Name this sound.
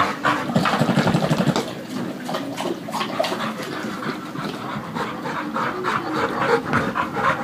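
dog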